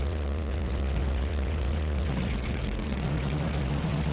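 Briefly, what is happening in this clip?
Kawasaki Teryx4 800 side-by-side's V-twin engine running steadily while driving along a dirt road, heard from the open rear seat with road and wind noise.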